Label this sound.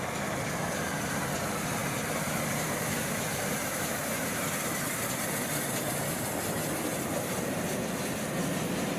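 steam train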